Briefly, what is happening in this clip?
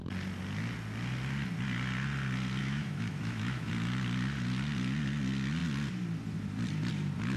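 Off-road race motorcycles and quads passing at speed on a dirt course, their engines revving, rising and falling in pitch as each goes by.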